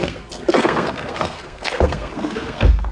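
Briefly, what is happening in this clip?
Kayak paddles dipping and splashing in river water in irregular strokes, with occasional low thumps.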